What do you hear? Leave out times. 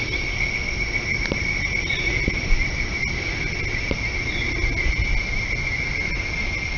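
Steady, high-pitched insect chorus, a fast pulsing drone that holds on one pitch throughout, with a few faint chirps.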